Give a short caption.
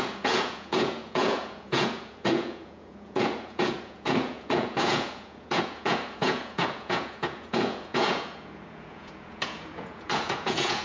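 Cordless drill run in short trigger bursts, boring into a plastic kayak hull wall: a few bursts with a twist bit for the pilot hole.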